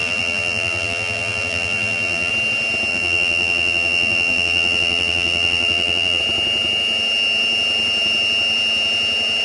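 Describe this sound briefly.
Cookworks electric hand mixer running, its motor whining as the twin beaters whisk a thick rice-flour batter.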